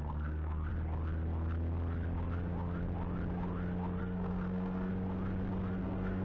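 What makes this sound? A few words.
ambulance siren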